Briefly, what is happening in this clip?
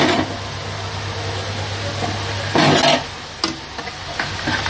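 Metal spatula scraping and knocking against a metal pan while frying sliced onions are stirred in oil.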